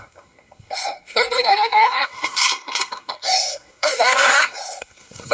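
A young child laughing and giggling in several short, high-pitched bursts.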